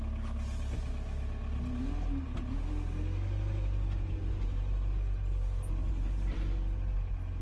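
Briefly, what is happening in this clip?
Forklift engine idling.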